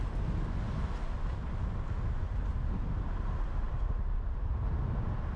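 Steady low rumble of vehicle and wind noise on the microphone, with no distinct events.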